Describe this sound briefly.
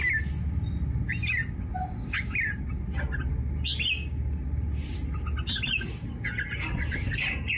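Bulbuls calling.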